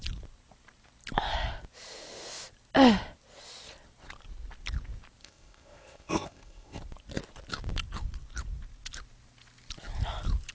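Close-miked chewing of food, with many small wet mouth clicks. Hissing breaths are drawn in and out through the mouth, about one and a half seconds in and again near the end, against the heat of spicy food. A short voiced exhale falls in pitch about three seconds in.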